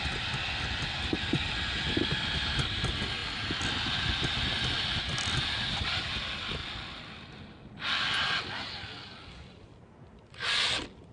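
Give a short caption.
Small towed cart rolling over paving tiles behind a radio-controlled vehicle built from a portable gas stove: a steady rolling rumble with small knocks, over a high steady whine from the drive.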